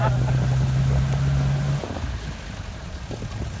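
Vehicle engine running with a steady low drone that falls away about halfway through as it eases off, leaving road and wind noise; a short horn toot sounds right at the end.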